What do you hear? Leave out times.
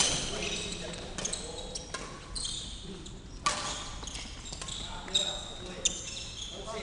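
Badminton rallies in an echoing sports hall: rackets strike the shuttlecock in repeated sharp cracks at irregular intervals, among players' footfalls on the wooden court floor.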